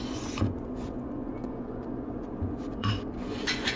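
A metal spoon stirring thick gram-flour batter in a ceramic bowl, clinking sharply against the bowl twice and lightly a few more times near the end, over a faint steady hum.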